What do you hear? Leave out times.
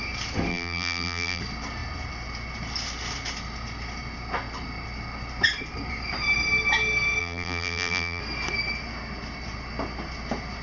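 Electric train's wheels squealing as it rolls slowly into a station platform, heard from inside the train, over a steady running rumble with a few sharp knocks.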